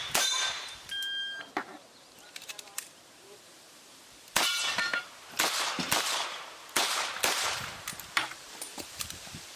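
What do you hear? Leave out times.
Revolver fired in quick pairs and strings of shots.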